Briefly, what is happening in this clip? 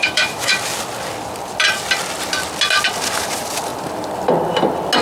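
Metal deer-feeder leg sections clinking and clanking against each other as they are picked up and handled.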